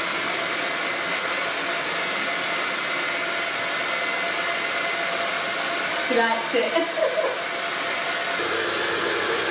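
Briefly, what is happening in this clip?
Panasonic rose gold hair dryer running continuously.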